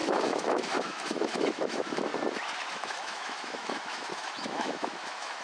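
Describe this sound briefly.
Hoofbeats of a ridden Thoroughbred cantering on the soft sand footing of a riding arena.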